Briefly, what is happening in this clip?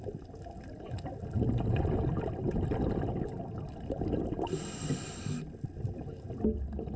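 Scuba diver breathing through a regulator underwater.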